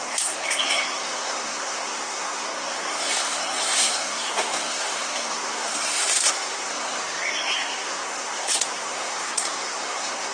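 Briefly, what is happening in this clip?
Machete blade striking a sugarcane stalk and its leaves as it is trimmed.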